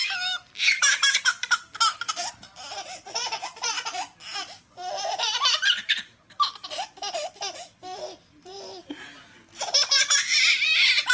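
A baby laughing in repeated bursts of belly laughter, with a lull in the middle.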